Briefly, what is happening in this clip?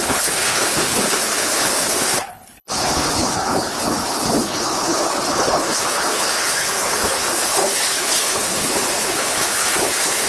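High-pressure washer jet spraying water onto a tractor's metal frame and engine: a steady loud hiss of spray with a faint steady whine underneath.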